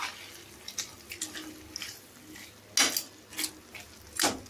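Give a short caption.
A steel spoon stirring thick chicken curry in a steel kadai, with a few sharp clinks of spoon against the pan.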